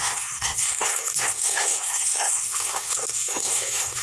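A puppy panting softly, with light, irregular rustling and small clicks as it moves through wet grass.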